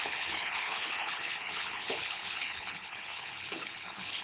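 Grated raw mango and carrot sizzling as they hit hot groundnut-oil tempering in a steel pan and are stirred with a steel spoon: a steady frying hiss, with two soft knocks about two and nearly four seconds in.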